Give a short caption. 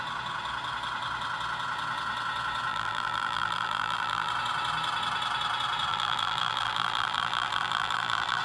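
Model Kansas City Southern ES44 locomotive and its covered hopper cars running along the layout track. It makes a steady mechanical hum with a fine rapid pulse that grows louder as the train comes close and passes.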